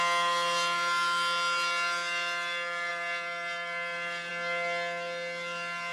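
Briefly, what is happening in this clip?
ACA P-10 outdoor warning siren sounding a steady chord at full pitch.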